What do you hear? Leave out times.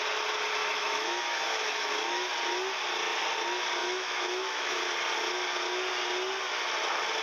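Snowmobile engine running as it is ridden over snow, its pitch rising and falling again and again as the throttle is opened and eased, over a steady rushing noise.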